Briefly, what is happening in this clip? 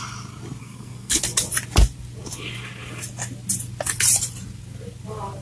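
2012 Panini Cooperstown baseball cards being flipped through by hand: faint snaps and slides of card stock in a few short clusters.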